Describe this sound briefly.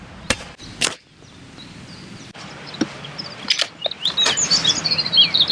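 Shots from a silenced Daystate Wolverine R .177 pre-charged air rifle, fitted with a Daystate Airstream 6 Reflex silencer.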